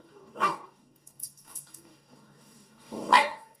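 Chihuahua barking in short alert barks, one about half a second in and another near the end, with a couple of softer yips between: a service dog's trained alert that it has found its person.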